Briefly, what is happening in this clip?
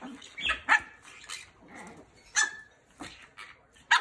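Chihuahua play-barking in many short, rapid yaps, with a couple of brief pauses.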